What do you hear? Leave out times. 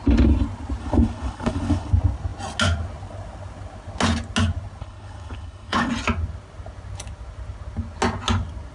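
Metal slotted skimmer clinking against an enamel pot while skimming meat broth: about a dozen short, sharp clinks at uneven intervals.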